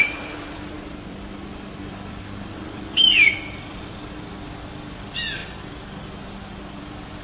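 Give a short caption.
A bird of prey giving short, down-slurred screaming calls.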